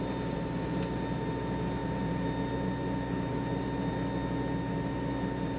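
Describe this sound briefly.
Inside the cabin of a 1994 TMC RTS bus: the Detroit Diesel Series 50 engine and Allison VR-731 automatic transmission run with a steady drone and a whine.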